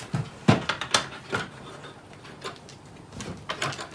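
Light clicks and knocks of small plastic toy pieces being handled and fitted together. Several come in the first second and a half, and a few more near the end.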